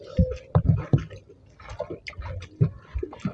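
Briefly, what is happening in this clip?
Close-up eating sounds from two people eating rice by hand.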